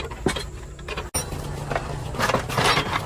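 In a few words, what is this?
tools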